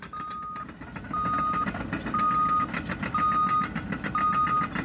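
Caterpillar crawler bulldozer backing up: its reversing alarm gives a half-second beep about once a second, five times, over the diesel engine running and the clatter of its steel tracks. The engine and track noise gets louder about one and a half seconds in.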